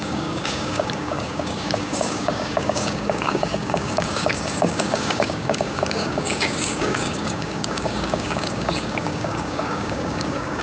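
Cats chewing and smacking on wet meat food: a quick run of small wet clicks, a few each second, thickest through the middle.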